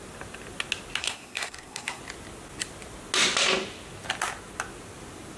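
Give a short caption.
Plastic clicking and rattling from a toy RC steering-wheel transmitter being handled as batteries are fitted and its battery cover is snapped shut. The clicks come in several quick bursts.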